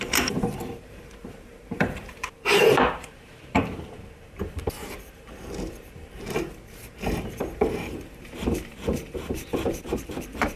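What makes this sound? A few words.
bench grinder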